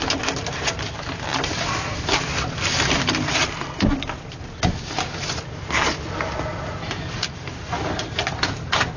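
Tape being peeled off a roll and pressed onto a sheet-metal return air box, with irregular crackling, rustling and light tapping from handling the metal.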